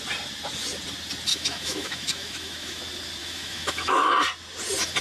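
A few faint small clicks, then about four seconds in a man's loud open-mouthed exclamation lasting about half a second, with a shorter one near the end, as he takes a bite of food.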